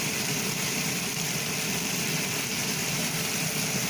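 Small whole croakers pan-frying in oil in a frying pan on a gas stove, a steady sizzle with a low hum under it.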